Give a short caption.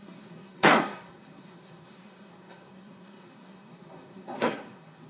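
Kitchen clatter of cookware and cupboards being handled: a few separate sharp knocks and clinks.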